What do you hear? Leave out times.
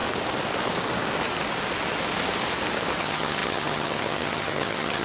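Rain falling on the fabric roof of an inflatable tent, heard from inside.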